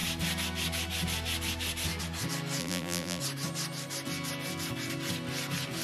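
Sandpaper rubbed by hand along a wooden scabbard core in quick back-and-forth strokes, about five a second: hand-sanding bare wood.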